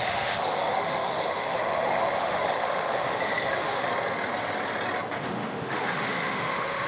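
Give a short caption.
Electric model railway locomotives running around the layout.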